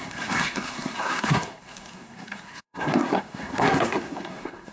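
Cardboard drone box being handled and slid out of its packaging: irregular scraping and rustling with a few sharp knocks, broken by a brief silence near the middle.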